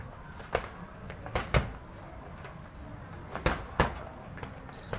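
Boxing gloves striking gloves and bodies in sparring: five sharp smacks, a single one under a second in, a quick pair about one and a half seconds in, and another pair a little after the midpoint.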